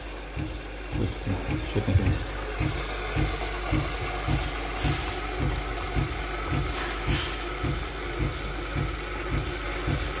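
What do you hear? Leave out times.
Nespresso Lattissima One frothing milk and dispensing it through its milk spout.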